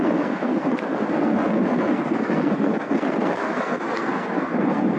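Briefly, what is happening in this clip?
Boeing 767-200 freighter's jet engines during its landing rollout on a wet runway, a steady rumble with the hiss of spray, and gusty wind buffeting the microphone.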